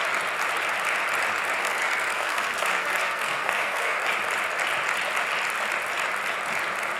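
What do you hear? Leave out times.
Audience applauding steadily.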